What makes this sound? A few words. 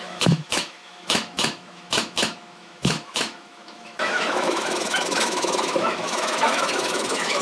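woodworking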